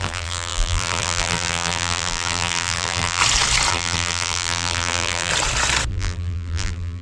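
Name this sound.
water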